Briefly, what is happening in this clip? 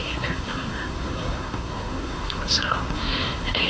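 A woman whispering, in short phrases with pauses between them.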